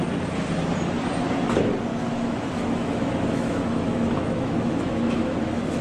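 Magic-carpet conveyor belt running inside a ski tunnel: a steady mechanical hum with a low droning tone, and a single knock about two seconds in.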